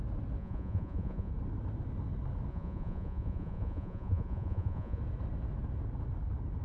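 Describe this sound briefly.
Triumph Street Triple's three-cylinder engine under way, its pitch rising and falling with throttle and gear changes through the corners, over a heavy rush of wind on the microphone.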